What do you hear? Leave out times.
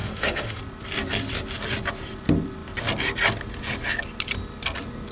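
Scattered clicks, taps and rubbing of things being handled, over a low steady hiss.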